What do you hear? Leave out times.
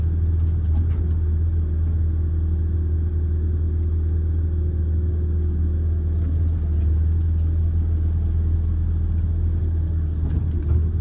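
Kobelco amphibious excavator's diesel engine running at a steady, even drone while the boom and bucket work, with a few faint clicks over it.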